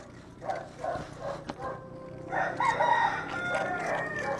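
Cats crunching prawn crackers in short repeated bites, and a rooster crowing once, about two seconds long, starting about halfway through.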